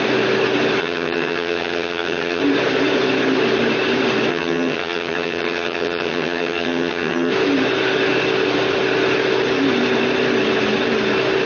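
A steady hum holding several constant tones, without change in level.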